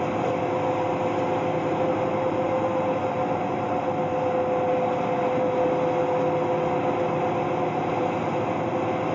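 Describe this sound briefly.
Inside a moving city bus: steady engine and road noise with a constant whining hum, unchanging throughout.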